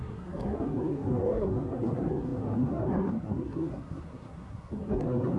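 Wind buffeting the microphone as a loud low rumble that swells about half a second in and again near the end, with a drawn-out wavering voice over it for a few seconds.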